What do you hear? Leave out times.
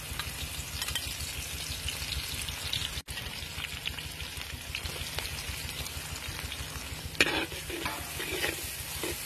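Chopped red chillies and garlic sizzling and frying in hot oil in a large metal wok.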